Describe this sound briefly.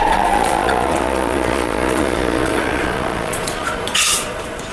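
Someone chewing honey-coated popcorn close to the microphone: faint crunching with a few crisp cracks.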